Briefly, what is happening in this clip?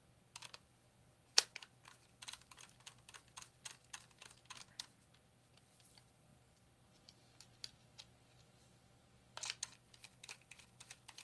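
Small irregular clicks and taps of a metal nut driver on the screws and nuts of an acrylic oscilloscope case, metal knocking against the acrylic and the circuit board.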